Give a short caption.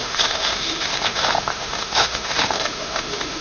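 Wrapper of a Bowman baseball card pack being torn open and crinkled by hand.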